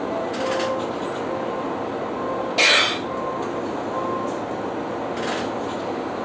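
Yamanote Line electric commuter train starting to pull away, heard from behind the driver's cab: a steady running noise with faint steady motor tones, and a short loud hiss about two and a half seconds in, with two fainter ones.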